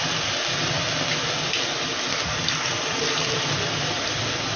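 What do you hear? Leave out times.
Cabbage pakoras deep-frying in hot refined oil in a kadai.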